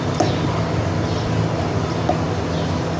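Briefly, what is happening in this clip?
Sour cherries being stemmed by hand: a soft rustle of stems with three light taps as single cherries drop into an empty bowl, over a steady low hum.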